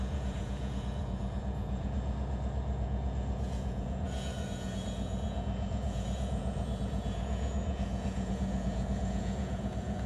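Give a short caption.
Freight train cars rolling past: wheels clicking over rail joints and squealing against the rails, with a steady low diesel drone underneath.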